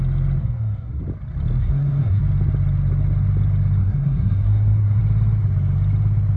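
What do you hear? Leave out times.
Small Komatsu crawler bulldozer's diesel engine working under load.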